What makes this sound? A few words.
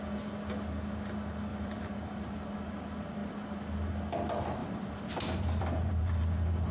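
welder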